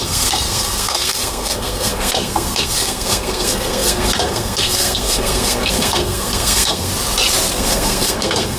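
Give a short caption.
Metal ladle scraping and striking a steel wok as fried rice is stir-fried, over a steady sizzle.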